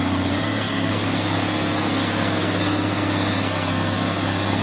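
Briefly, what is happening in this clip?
Farm-stock pulling tractor's diesel engine running hard under full load as it drags the weight sled, a steady drone with black exhaust smoke pouring from the stack.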